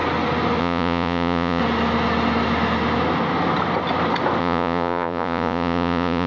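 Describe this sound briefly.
Hyundai 220-9S hydraulic excavator's diesel engine running steadily under load while it digs and lifts a bucket of rocks, with a few sharp knocks of stone against stone and the steel bucket.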